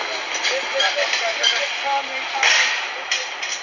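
Muffled, indistinct voices of people on the move over a steady hiss, with a sharp clack about two and a half seconds in and a smaller one shortly after.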